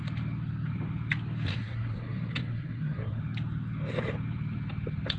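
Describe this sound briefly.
A person eating rice and fried fish by hand: chewing, with scattered sharp smacks and clicks, over a steady low hum.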